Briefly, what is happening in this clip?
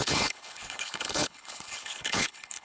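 Milwaukee cordless drill run in four short bursts against a wooden utility pole.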